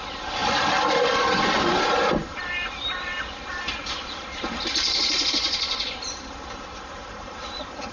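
Chicken coop's pop-hole door being pulled up on its cord, scraping in its runners for about two seconds and stopping abruptly. Faint bird calls follow.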